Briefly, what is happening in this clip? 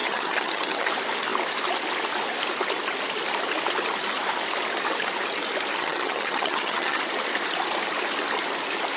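Steady rush of flowing water, like a stream, with no breaks or changes.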